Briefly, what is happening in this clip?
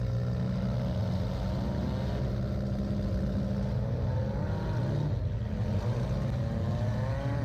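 Demolition derby car's engine heard from inside the stripped cabin, running hard and revving up and down as the car manoeuvres, with the exhaust pipe coming straight up through the hood.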